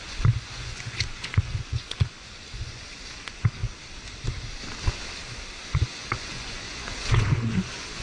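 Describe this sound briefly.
Rushing whitewater of the Nantahala River at high flow, heard from the kayak.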